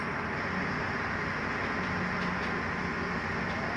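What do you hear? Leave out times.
Railway track-laying machine running at work, a steady mechanical engine drone.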